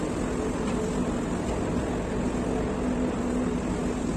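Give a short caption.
Cement-bag belt conveyor and loading-plant machinery running with a steady hum.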